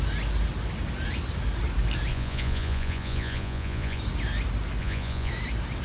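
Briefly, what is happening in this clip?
A Shiba Inu licking and mouthing a cat's fur.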